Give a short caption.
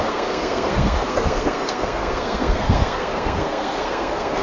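Small creek water running steadily, with gusts of wind buffeting the microphone in irregular low thumps.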